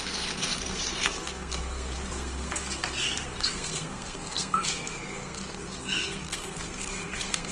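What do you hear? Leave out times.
Kittens crunching and chewing dry kibble from a plate: a scatter of small, faint crunches and clicks over a steady low hum.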